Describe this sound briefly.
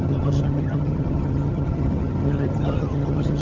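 Steady drone of a coach bus engine and road noise heard from inside the passenger cabin.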